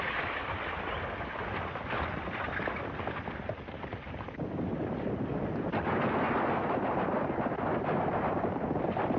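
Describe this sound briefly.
Horses galloping and a stagecoach rumbling in a chase on an old, noisy film soundtrack, with sharp cracks of gunfire all through it.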